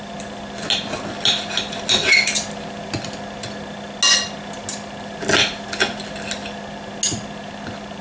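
Metal knife and fork cutting food on a china plate: scattered clinks and scrapes of cutlery against the plate, the sharpest about three and a half seconds in, over a faint steady hum.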